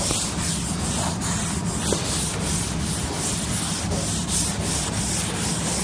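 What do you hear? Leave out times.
Scotch-Brite scuff pad scrubbed by hand over the painted hull of a john boat in quick, steady back-and-forth strokes: scuffing the paint smooth so that adhesive camouflage will stick.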